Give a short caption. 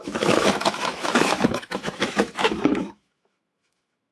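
Cardboard box flaps and inserts rustling and scraping as they are pulled open, with the fryer's plastic wrapping crinkling.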